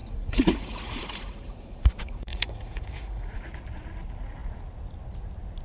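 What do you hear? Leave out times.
A cast with a baitcasting rod and reel.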